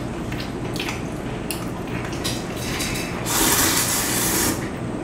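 A person slurping thin wheat noodles in broth (janchi-guksu): one long slurp a little past the middle, lasting about a second. Before it, a few faint short clicks and wet sounds as the noodles are lifted from the broth.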